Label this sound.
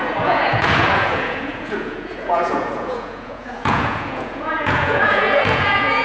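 basketball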